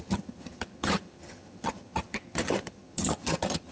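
A deck of tarot cards being shuffled by hand: a run of faint, irregular soft clicks and flicks from the cards, thickening near the end.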